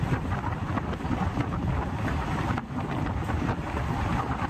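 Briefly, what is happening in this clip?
Express train with old ICF coaches running at speed, heard from on board: a steady rush of wheel and running noise with wind buffeting the microphone.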